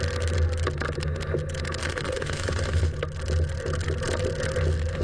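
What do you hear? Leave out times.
Fiat Seicento rally car's engine driven hard, heard inside the cabin, its note holding fairly steady with small rises and dips. Tyres hiss on the wet road, with scattered knocks and clicks from the car.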